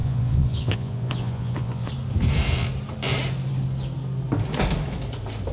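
Door-handling noises: a sharp click about a second in, two brief rushing noises around the middle, and a few sharp clicks near the end. Under them runs a steady low hum that stops a little before the end.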